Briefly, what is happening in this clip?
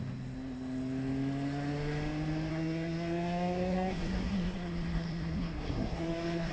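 Triumph Street Triple 675R's three-cylinder engine running under way with road and wind noise.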